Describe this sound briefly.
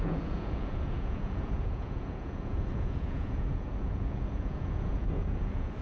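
Jet engines of a UPS Airbus A300 freighter taxiing, giving a steady low rumble with a faint high turbine whine.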